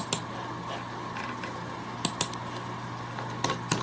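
Laptop keyboard keys tapped in short clusters of two to four clicks, over a faint steady hum.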